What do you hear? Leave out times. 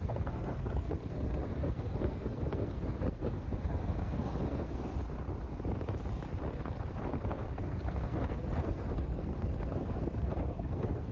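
Wind rumbling on a phone microphone with outdoor road noise, in several short clips that cut abruptly from one to the next.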